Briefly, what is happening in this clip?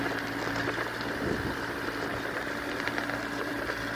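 A Moffett truck-mounted forklift's engine runs steadily as it drives.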